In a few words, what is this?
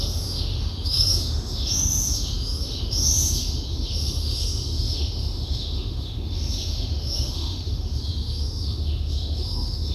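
birds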